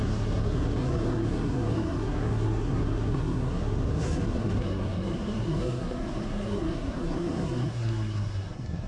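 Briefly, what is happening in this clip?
Small motorcycle engine running at a steady speed under way, with a steady hiss underneath.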